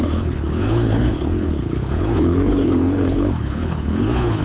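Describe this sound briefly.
Dirt bike engine heard from an onboard camera, revving up and down without a break as the throttle opens and closes, with occasional knocks and rattles from the bike over rough ground.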